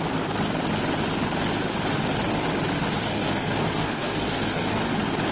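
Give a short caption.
Bell 412EP helicopter running on the ground with its main rotor turning before liftoff: a steady rotor and turbine engine noise with a thin, high turbine whine that drifts slightly in pitch.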